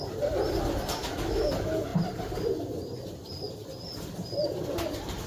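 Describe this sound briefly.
Alföldi-Körösi tumbler pigeons cooing in a loft, a steady wavering murmur from several birds.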